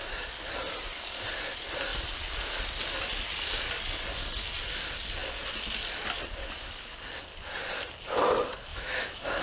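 Mountain bike riding along a dirt trail: tyres and frame rattling over the ground with a low, uneven rumble, and a short louder sound about eight seconds in.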